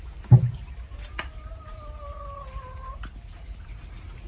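A heavy dull thud about half a second in, then a long, even animal cry lasting about two seconds that sinks slightly in pitch at the end.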